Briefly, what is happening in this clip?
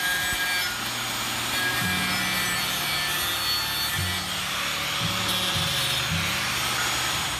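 Angle grinder running against a steel wheel rim.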